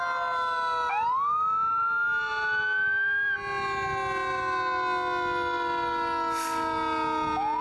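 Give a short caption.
Fire truck sirens sounding together as the apparatus passes.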